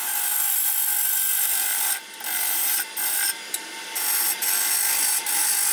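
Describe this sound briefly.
Turning gouge cutting a spinning red cedar blank on a wood lathe: a hissing shaving sound that comes in passes with short breaks.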